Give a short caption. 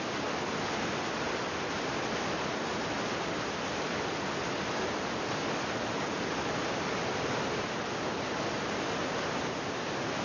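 South Boulder Creek's water rushing over rocks: a steady, unbroken rush.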